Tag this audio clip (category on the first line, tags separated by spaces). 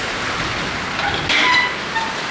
Sound effects > Natural elements and explosions
thundershower weather thunderstorm typhoon